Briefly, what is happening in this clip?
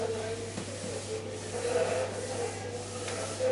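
Cloth duster rubbed over a whiteboard, erasing marker writing in repeated scrubbing strokes.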